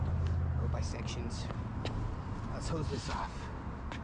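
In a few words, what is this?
hose spray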